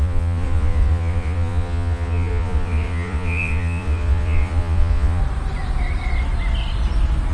stereofeldaufnahmen im september 07 mittags
project: klang raum garten/ sound in public spaces - in & outdoor nearfield recordings